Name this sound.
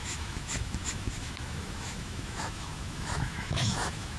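pencil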